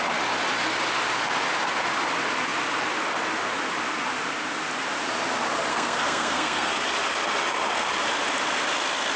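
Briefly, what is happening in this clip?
Road traffic passing close by: tyre and engine noise swelling and easing as cars drive past.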